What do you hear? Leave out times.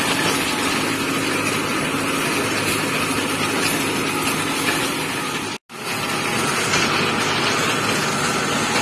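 New Holland TL95 tractor's diesel engine running steadily, heard close up, while the tractor works the field with a seed drill.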